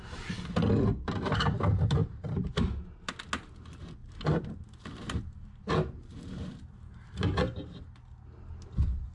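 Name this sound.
pipe knocking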